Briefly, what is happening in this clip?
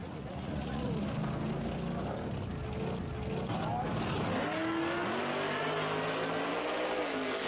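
Drag-racing cars' engines revving loudly at the starting line and accelerating away, the pitch climbing as they pull through the gears.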